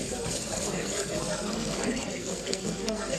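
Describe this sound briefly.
Players' voices calling out on the pitch during a small-sided football game, over steady background noise.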